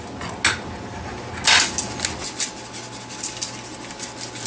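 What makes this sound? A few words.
seasoning packet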